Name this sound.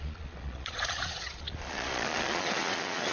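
river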